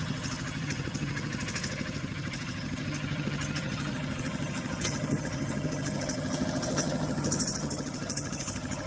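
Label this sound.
tractor engine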